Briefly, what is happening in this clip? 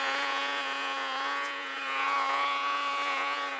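Ogawa 26cc two-stroke brush cutter spinning a trimmer head with 2.2 mm line through thick, long grass, its revs rising and falling as it cuts.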